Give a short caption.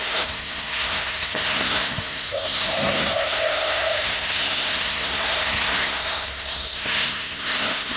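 Dry rice straw rustling and crackling as harvested stalks are gathered up by hand, in irregular swells.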